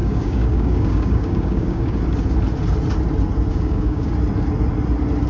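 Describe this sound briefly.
Airbus A220-300 cabin noise heard from a window seat: a steady, loud rumble from its Pratt & Whitney PW1500G geared turbofans and airframe, with a steady hum running under it.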